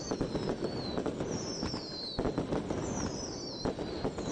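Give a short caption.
Fireworks going off without a break: dense crackling and popping from the aerial bursts.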